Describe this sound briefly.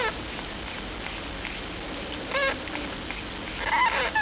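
Eight-day-old Siamese kittens mewing.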